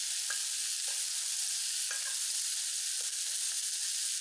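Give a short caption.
Sea scallops and foaming butter sizzling steadily in a hot cast-iron skillet, with occasional light clicks of a metal spoon against the pan as the melted butter is basted over them.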